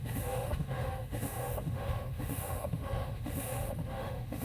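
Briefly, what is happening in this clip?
Pre-1875 Woodbury, Booth & Co. horizontal steam engine running steadily.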